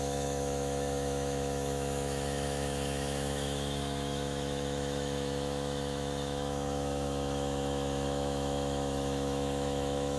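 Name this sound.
spray pump engine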